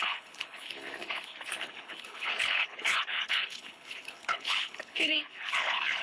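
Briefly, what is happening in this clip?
A German Shepherd and a German Shepherd–Rottweiler mix play fighting, making noisy dog vocalizations in repeated bursts.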